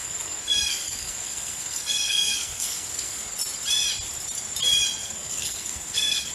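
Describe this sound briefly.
Crows cawing, short harsh calls given in quick runs of several at a time with brief pauses, over a steady high-pitched drone.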